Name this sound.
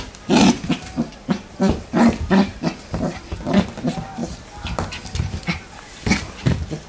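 dog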